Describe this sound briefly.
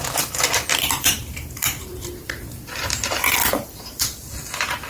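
Two kittens eating dry cat kibble, a faint, irregular run of small crisp crunches and clicks as they chew.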